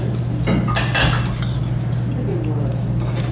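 Metal spoon clinking and scraping against a small stainless steel bowl while scooping soup, the loudest clinks about a second in, over a steady low hum.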